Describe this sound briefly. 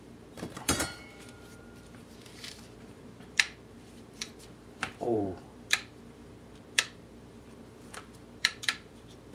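Handling noise from a metal airsoft AK being lifted out of its foam case: scattered sharp clicks and knocks of metal parts.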